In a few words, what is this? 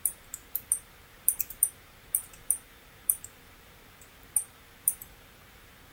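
computer mouse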